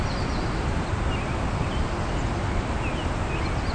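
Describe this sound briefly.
Steady rushing of a river out of sight, with small birds singing short, high, twittering phrases several times over it.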